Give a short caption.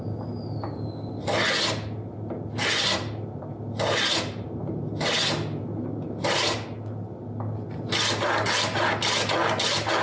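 Hand plane shaving along the edge of a hardwood board, cutting a rebate: first five slow separate strokes.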